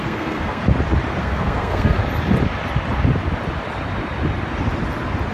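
City street noise: a steady rumble of traffic, with wind buffeting the microphone in uneven gusts.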